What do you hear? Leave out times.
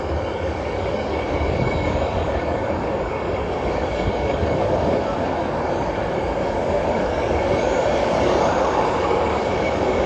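Passenger coaches of a departing PKP Intercity train rolling past along the platform, their wheels running on the rails.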